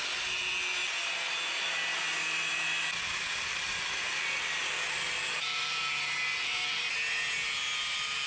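Angle grinder with a cut-off disc cutting through a bicycle frame tube, a steady grinding screech under load.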